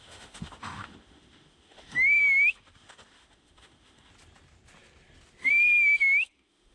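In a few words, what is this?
whistling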